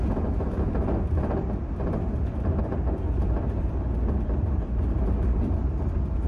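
Shonan Monorail suspended car running along its overhead track: a steady low rumble and running noise from its rubber-tyred bogies in the box beam, heard from inside the front of the car.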